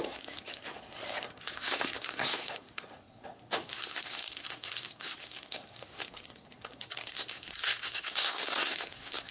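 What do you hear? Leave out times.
Trading card pack wrappers being torn open and crinkled by hand, in repeated bursts with short quiet gaps between.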